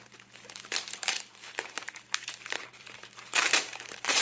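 Bubble-wrap pouch crinkling and crackling as hands squeeze and pull it open, with two longer, louder rustles near the end.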